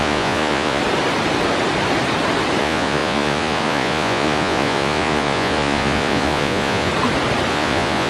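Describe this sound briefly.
Steady rush of water pouring over rocks, an even noise with no break.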